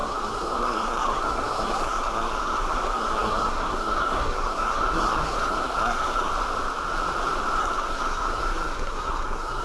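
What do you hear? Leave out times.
Loud, steady rush of river whitewater rapids around a kayak, mixed with wind noise on the microphone.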